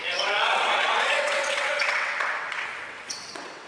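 Dodgeball players shouting and calling out over one another in a reverberant sports hall, with a few sharp knocks of a ball on the hard court in the second half.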